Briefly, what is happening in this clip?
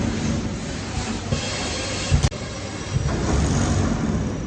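Multi-lane powder packing machine running: a steady mechanical rumble and clatter.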